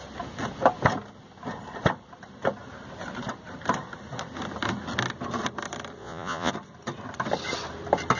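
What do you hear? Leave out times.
Scattered sharp plastic clicks and knocks as the Freelander 1's clutch master cylinder is twisted a quarter turn and worked out of the bulkhead by hand, with its pipe rattling against the engine bay.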